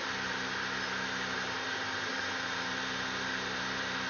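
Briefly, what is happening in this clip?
Stepper motors of a gantry laser engraver whining as they drive the laser head back and forth across the work: a low steady tone that sweeps down and back up each time the head slows and reverses. Under it runs the steady hum of the diode laser module's cooling fan, with a few faint clicks.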